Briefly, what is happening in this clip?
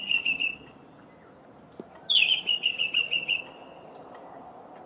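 The tail end of a Spur-winged Goose recording: a rapid high-pitched pulsing with faint repeated notes.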